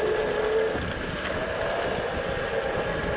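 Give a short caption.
Electric scooter ridden along a street, with road and wind noise on a chest-mounted action camera and a thin motor whine that rises and falls in pitch with speed.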